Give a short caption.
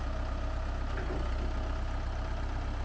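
Fiat-Allis 8D crawler bulldozer's diesel engine running steadily as the dozer is driven onto a flatbed trailer.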